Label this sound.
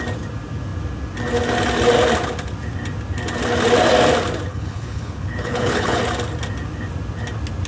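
sewing machine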